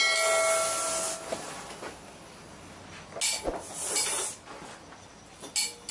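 Russell's viper hissing loudly, a long whistling hiss like a pressure-cooker whistle for about a second and a half, then a few shorter hisses; the defensive hiss of an agitated viper.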